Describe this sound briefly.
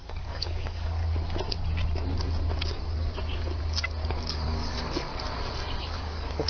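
Kitchen work sounds during cooking: irregular knocks and clinks of utensils and cookware.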